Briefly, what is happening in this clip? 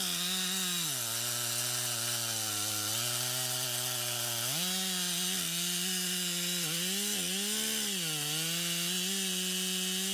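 Stihl MS261C two-stroke chainsaw running at high throttle while cutting through a shagbark hickory log.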